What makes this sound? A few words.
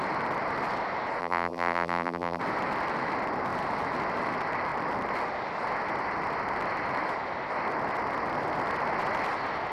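wind noise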